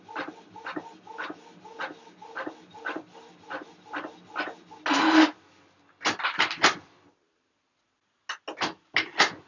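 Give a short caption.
Printer printing.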